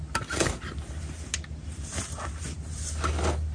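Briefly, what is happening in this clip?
A long-handled garden tool scraping and rustling through dry grass and soil in irregular short strokes, over a steady low rumble.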